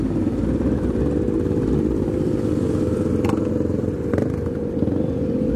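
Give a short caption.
Kawasaki Z750's inline-four engine running steadily as the bike rides along, picked up close by the bike's own camera.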